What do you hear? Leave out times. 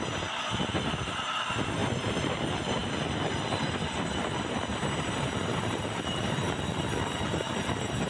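Large band sawmill ripping a long beam of dry, very hard bengkirai (yellow balau) hardwood: the blade and machine run steadily in the cut, with a high whine over the mechanical noise.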